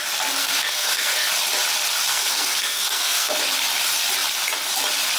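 Diced green capsicum sizzling in hot oil in a stainless steel kadai while a steel spatula stirs and scrapes it around the pan.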